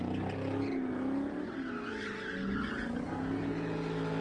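A car engine revving up and down with tyres squealing as they spin on the pavement in a burnout. Near the end the engine holds at steady revs.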